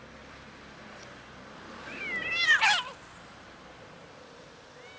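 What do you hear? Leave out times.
A cat meows.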